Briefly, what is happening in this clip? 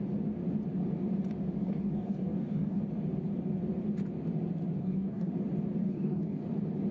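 Steady low hum of an airliner's jet engines and air system heard from inside the cabin while the plane taxis on the ground.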